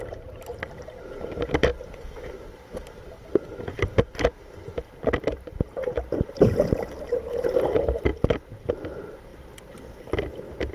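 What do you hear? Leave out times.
Water heard through a submerged camera: muffled, uneven rushing and gurgling, with many sharp knocks and clicks and a faint steady tone underneath.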